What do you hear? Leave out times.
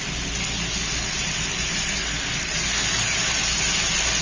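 Marinated chicken pieces frying in a hot pan of butter and oil.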